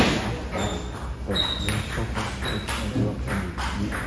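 Table tennis balls clicking irregularly on tables and paddles in a large hall, under a murmur of voices, with a few short high squeaks.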